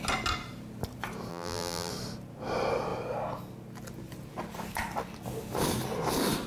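A man eating ramen close to a lapel microphone: heavy breaths, slurping and chewing of noodles, and a few light clicks of chopsticks. The loudest mouth noise comes near the end.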